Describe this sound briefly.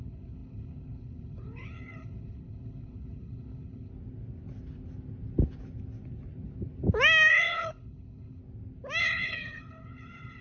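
Domestic cats meowing.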